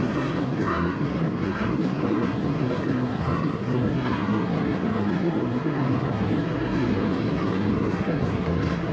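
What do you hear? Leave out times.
CN freight train passing close by: railcar wheels clattering over the rail joints at a steady pace, with a steady low drone underneath.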